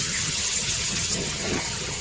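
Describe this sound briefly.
Kitchen tap running steadily into a stainless steel sink, the stream splashing over tripe being rinsed and squeezed by hand in a plastic tray.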